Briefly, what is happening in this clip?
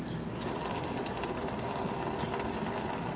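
Fuel gushing from the opened drain plug of a Mitsubishi Lancer Evolution's tank and splashing into a drain pan.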